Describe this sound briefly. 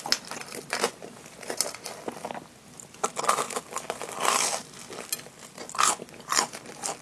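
Crunchy biting and chewing of deep-fried curry bread, its crisp breadcrumb crust crackling in the mouth in many irregular clicks, with louder bursts of crunching several times.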